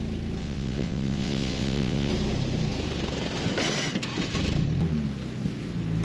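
Ford Bronco engine revving up and down as the truck works to back out of deep snow, with a short hiss about three and a half seconds in.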